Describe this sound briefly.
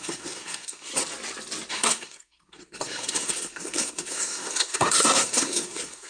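Irregular clattering, clicking and scraping as objects are handled and moved about.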